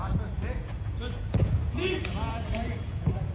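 A football kicked on artificial turf: one sharp, loud thud about one and a half seconds in, then a lighter kick near the end, with players' voices in the background.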